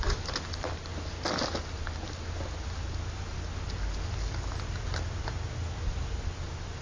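Scattered light clicks and rustles of sweet potatoes being picked out of loose soil on a plastic tarp and handled into a plastic basket. The sharpest knock comes about a second in, with a few more near the end.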